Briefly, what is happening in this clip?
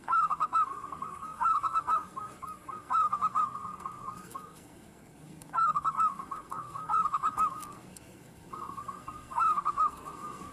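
Zebra dove singing: a soft rolling coo runs on and off, broken again and again by louder accented coo phrases that come in twos and threes.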